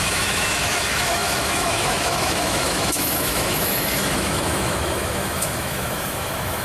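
Two GE Evolution-series diesel locomotives, the train's rear distributed-power units, passing close by with a steady, heavy low rumble that drops a little near the end as they move away.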